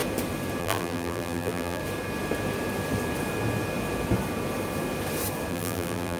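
Steady indoor market background noise: a constant machine hum with a few thin steady tones and several short sharp clicks.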